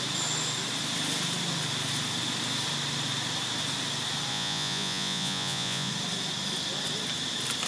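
Outdoor ambience: a steady high-pitched drone of insects over a low rumble, with a short crackle near the end.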